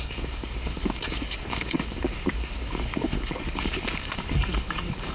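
Litter of puppies suckling at their mother: faint, irregular wet clicking and smacking, several a second, with a few sharper clicks.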